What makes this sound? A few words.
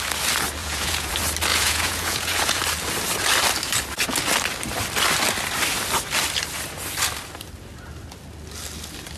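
dry leaves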